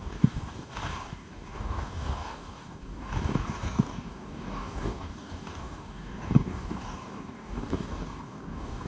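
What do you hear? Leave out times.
Skis sliding and scraping over snow on a downhill run, with wind buffeting the microphone and several sharp knocks along the way.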